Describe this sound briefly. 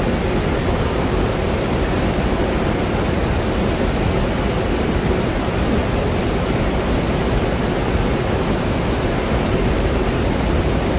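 Floodwater pouring through a large river dam's open spillway gates and churning in the river below: a loud, steady roar of rushing water from a flood release after heavy rain.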